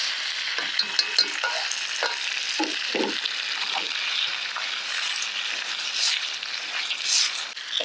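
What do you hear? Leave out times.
Pad see ew noodles with chicken, egg and choy sum sizzling in a hot pan while being stir-fried.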